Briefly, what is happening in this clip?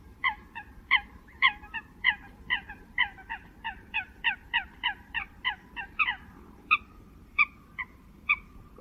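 Eurasian coots calling.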